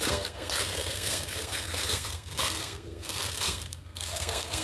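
Plastic bag crinkling and rustling in quick, irregular bursts as it is handled among fish in a basin.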